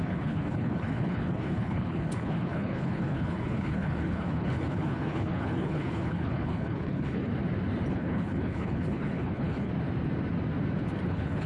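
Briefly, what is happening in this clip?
Steady cabin drone of a Boeing 737-800 in flight: engine and airflow noise heard from inside the passenger cabin, a constant low rumble with a faint high whine over it.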